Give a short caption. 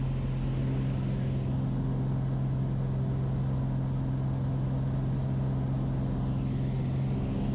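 Engine and propeller of a small single-engine high-wing plane, heard from inside the cabin as a loud, steady drone during takeoff, with the plane close to the ground.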